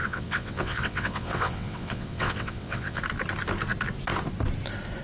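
Keys tapped on a computer keyboard as a password is typed and then typed again to confirm: light clicks in short runs, with one louder key stroke a little past four seconds in.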